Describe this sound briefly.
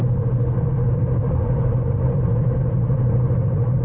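Car cabin noise at highway speed: engine and road noise form a loud, steady low drone.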